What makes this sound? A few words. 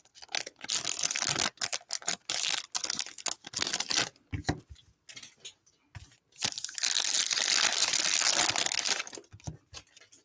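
card pack wrapper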